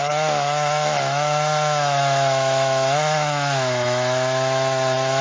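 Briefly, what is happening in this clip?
Big-bore Jonsered chainsaw bucking through a large log under full load, its engine note sagging and recovering repeatedly as it is leaned into the cut.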